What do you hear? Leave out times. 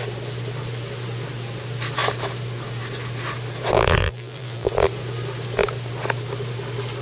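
Guinea pigs eating and shuffling in hay close by: scattered small clicks, crunches and rustles.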